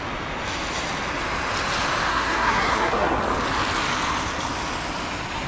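Rushing floodwater churning over a weir and along the bank, a steady rush that swells from about one and a half seconds in and eases after about four and a half. Wind buffets the microphone underneath.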